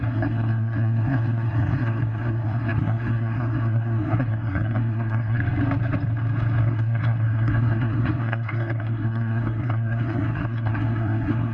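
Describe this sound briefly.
Steady running noise of a solid-axle-swapped 4th-gen Toyota 4Runner cruising down a dirt road in four-wheel drive, heard from under the front axle: a continuous low drivetrain and engine drone with tyre and road noise.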